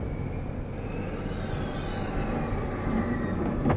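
Benchtop laboratory centrifuge: a steady low hum with faint whining tones gliding down in pitch, then a short click near the end as the lid is opened.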